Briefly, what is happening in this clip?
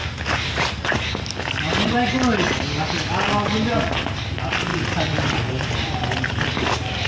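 Footsteps of a person walking along a forest trail over dry leaf litter and dirt, irregular steps throughout.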